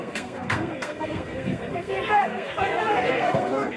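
Football spectators chatting near the camera, several voices overlapping, with a few sharp knocks in the first second.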